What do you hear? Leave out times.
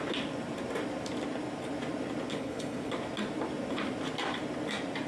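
Irregular light clicks and scrapes of a small screwdriver tip against the plastic back housing of a turbidimeter, clearing leftover knock-out material from its corner mounting holes, over a steady low hum.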